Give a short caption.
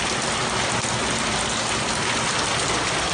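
Steady rain falling on garden foliage and paving, with many separate drop ticks.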